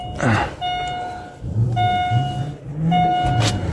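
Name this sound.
car warning chime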